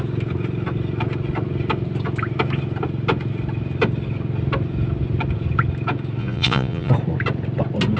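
A boat engine idling steadily in a low hum, with scattered small clicks and knocks of fishing gear being handled on the wooden boat, two of them louder about six and a half seconds in.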